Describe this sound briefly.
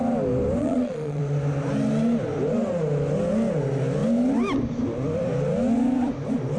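FPV freestyle quadcopter's brushless motors whining, the pitch swooping up and down constantly as the throttle changes.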